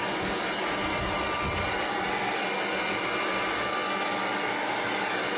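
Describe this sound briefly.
Handheld hair dryer blowing steadily while drying a dog's wet coat after a bath: an even rush of air with a thin steady whine from its motor.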